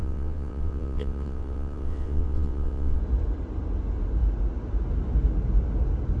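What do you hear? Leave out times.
Steady low road and engine rumble inside a Jeep Wrangler's cabin while driving.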